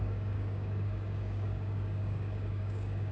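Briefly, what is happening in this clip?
A steady low hum over a faint even hiss, with a few faint clicks.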